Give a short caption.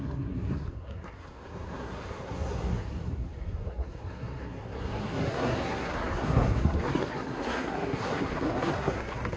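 Small sea waves washing and lapping on a sandy shore, with wind buffeting the phone's microphone.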